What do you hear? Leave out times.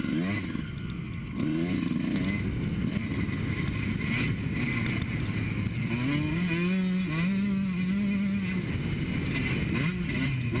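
Two-stroke motocross bike engine being ridden hard, its pitch climbing and dropping again and again as the throttle is opened and rolled off.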